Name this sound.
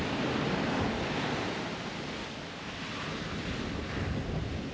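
ocean waves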